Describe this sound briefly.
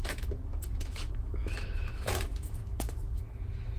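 Handling noise from craft supplies: a scattering of light clicks and taps.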